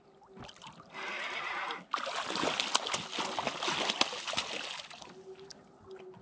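A hooked fish thrashing and splashing at the water surface beside the boat as it is reeled in. A burst of splashing starts about two seconds in, lasts about three seconds, then dies down.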